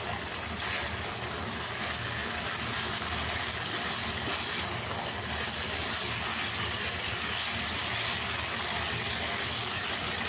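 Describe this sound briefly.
Pork belly and onions sizzling steadily in a hot frying pan after a dark soy sauce mixture is poured in, tossed with a spatula that scrapes and knocks against the pan now and then.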